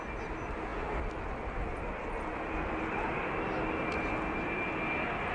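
A Boeing 787-9 airliner on final approach, its Rolls-Royce Trent 1000 engines giving a steady jet rumble with a thin high whine over it.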